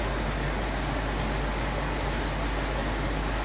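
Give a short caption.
Steady background noise: a constant low hum under an even hiss, with no distinct events.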